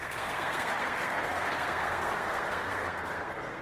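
Audience applauding in a large hall, a steady wash of clapping that eases slightly toward the end.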